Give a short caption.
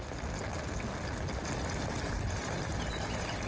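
Chicken and mushroom cream sauce simmering in a frying pan over a wood fire.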